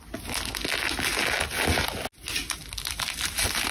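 A hand squeezing and crumbling chunks of dried cornstarch: a dense, crunchy crackle of many small snaps, broken twice by a brief silent gap, just after the start and a little past two seconds in.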